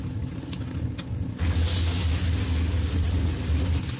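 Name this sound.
frying food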